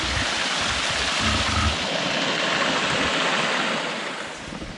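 Small waterfall pouring over a rock ledge into a pool: a steady rush of falling water that fades out near the end.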